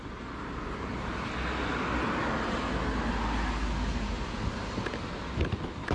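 A road vehicle passing: the hiss of its tyres with a low rumble beneath, swelling and fading away. Two sharp clicks come near the end.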